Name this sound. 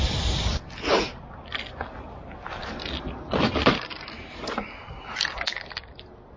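spray can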